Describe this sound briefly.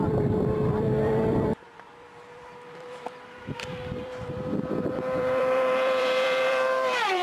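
A motorcycle engine at full throttle, launching down a drag strip.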